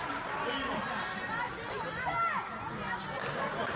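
Indistinct voices and calls from spectators and players around an ice hockey rink, with two sharp knocks, one just after the start and one near the end.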